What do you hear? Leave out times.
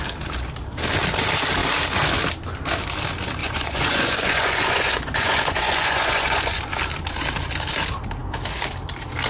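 Plastic baggie crinkling and rustling as it is handled and packed away, in irregular spells with short pauses.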